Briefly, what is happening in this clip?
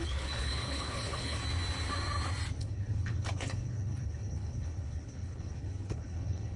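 Cordless drill with a 7 mm socket driving small screws out of a radiator and condenser assembly.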